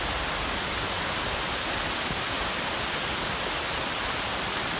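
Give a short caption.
Moss Glen Falls, a cascading waterfall, pouring steadily over rock into its pool: an even, unbroken hiss of falling water.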